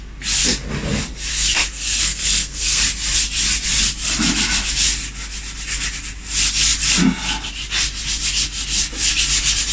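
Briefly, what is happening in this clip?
Charcoal scratching across paper in quick back-and-forth hatching strokes, a dry rasp that comes in runs with brief pauses.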